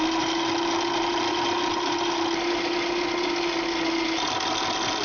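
Sailrite walking-foot sewing machine running at a steady speed, stitching through thin cotton. Its motor hum holds one steady tone, then dies away near the end as the machine stops.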